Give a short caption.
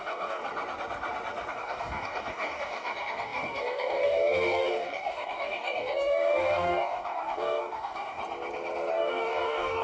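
Large-scale model steam locomotive sound systems: a steam whistle sounds a long, long, short, long grade-crossing signal.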